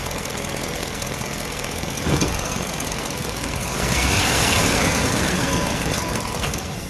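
Road traffic with an engine running steadily. About two seconds in there is a single click. From about four seconds in a vehicle grows louder, with a tone that rises and then falls, before the sound cuts off at the end.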